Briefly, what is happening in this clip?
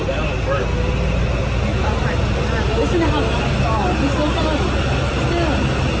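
Indistinct chatter of several people over a steady low rumble.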